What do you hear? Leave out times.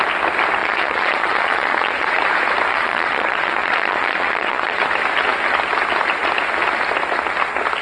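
Audience applauding.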